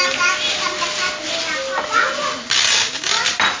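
Voices in a dining room, then a brief loud tableware clatter on a glass-topped table about three seconds in, with a smaller knock just after.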